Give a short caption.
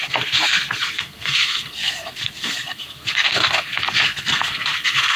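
Origami paper rustling and creasing under fingers as a square sheet is folded and pressed flat, in faint, irregular scrapes and swishes with scattered light ticks.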